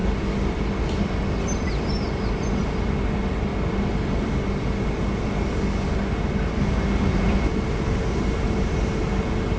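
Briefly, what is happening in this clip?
Steady wind and harbour-water noise.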